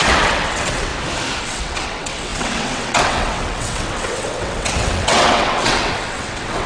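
A karate partner drill: several irregular thumps of bare feet landing and stamping on a wooden gym floor and of middle kicks meeting lower blocks. Each thump echoes in the hall.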